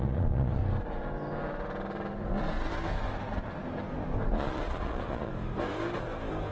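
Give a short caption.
Sports car engines at close range.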